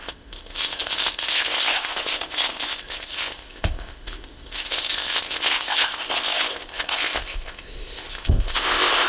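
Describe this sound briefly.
Foil wrappers of 2014 Panini Select football card packs being torn open and crinkled by hand: irregular crackling rustles in runs with short pauses, and a few soft knocks.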